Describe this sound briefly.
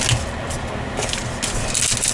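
Football trading cards being handled and flipped through during a pack break: irregular quick clicks and rustles of card against card.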